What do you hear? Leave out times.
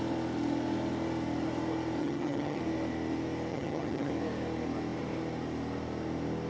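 Motorboat's engine running steadily under way, a constant drone that does not change in pitch or level.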